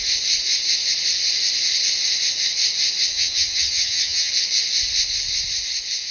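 Cicadas singing in a steady chorus of rapid, evenly pulsed chirring, about five pulses a second, fading out near the end.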